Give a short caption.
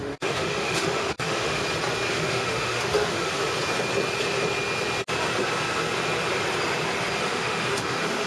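Steady roar of jet aircraft on an airport apron, with a high whine and a lower hum held throughout, broken by several very brief dropouts.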